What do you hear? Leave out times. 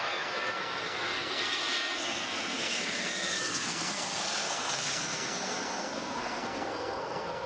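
Twin-engine jet airliner passing low overhead.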